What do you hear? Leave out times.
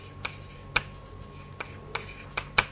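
Chalk writing on a chalkboard: a string of short, sharp, irregular taps and scrapes as the chalk strikes the board, with a faint steady hum underneath.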